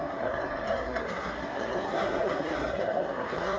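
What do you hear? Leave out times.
The Megasaurus car-eating robot dinosaur's machinery runs steadily with a constant whine as its jaws grip a car, with a few faint knocks. Crowd voices can be heard underneath.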